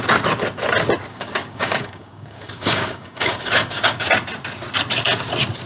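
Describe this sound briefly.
Large scissors cutting a circle out of black construction paper.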